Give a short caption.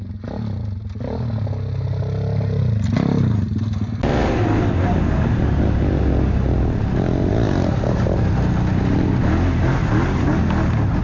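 190cc Welsh Pit Bike's single-cylinder engine being ridden hard.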